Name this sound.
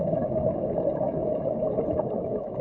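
air bubbles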